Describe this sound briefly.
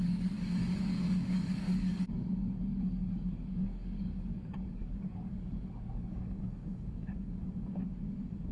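Wind rush and road and engine noise of a pickup truck driving at highway speed, heard from a camera on its hood, over a steady low drone.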